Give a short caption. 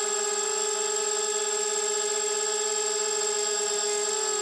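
The brushless motors and 5-inch props of a ZMR250 FPV quadcopter whining steadily, picked up close by the onboard camera.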